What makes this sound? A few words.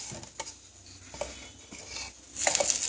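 pouring oil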